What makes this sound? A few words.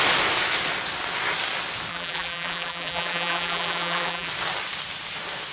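sizzling food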